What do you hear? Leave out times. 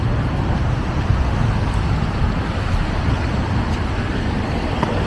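Street traffic noise: a steady wash of passing cars.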